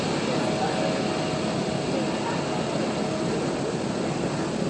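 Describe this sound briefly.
A steady, even rushing noise that does not change, with faint voices underneath.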